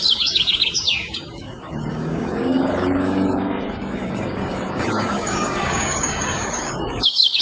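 A bird singing quick runs of falling chirps, one in the first second or so and another shortly before the end, with a low steady hum in between.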